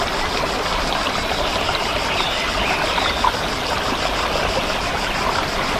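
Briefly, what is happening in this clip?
Shallow stream running steadily over rocks and stones, a continuous rushing and trickling.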